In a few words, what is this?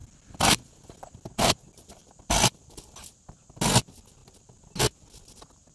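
conduit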